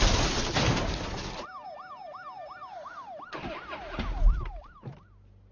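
A loud crash of a car smashing down, followed by a police siren in fast up-and-down yelping sweeps, about three a second, with a heavy thump about four seconds in, before the siren cuts off.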